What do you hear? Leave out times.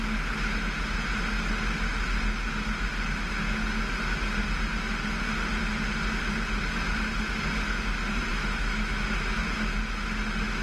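Steady drone of a single-engine light airplane's piston engine and propeller, heard from a camera mounted outside under the wing.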